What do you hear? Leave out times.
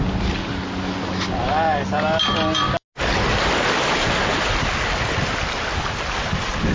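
Small waves washing against the rocks at the water's edge, with wind buffeting the microphone.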